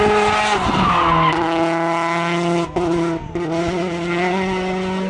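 Rally car engines running hard as the cars pass on the stage, their pitch stepping down about one and a half seconds in. The sound cuts off suddenly near the end.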